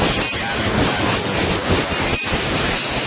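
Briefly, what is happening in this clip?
Loud steady rushing noise of a factory floor, an even hiss with no distinct strokes or tones.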